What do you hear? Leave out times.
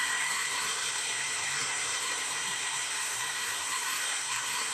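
DeWalt angle grinder with a cut-off disc cutting steadily through a bicycle crank arm: a continuous whine over harsh grinding noise. The crank arm is being cut off because it is stuck and cannot be removed.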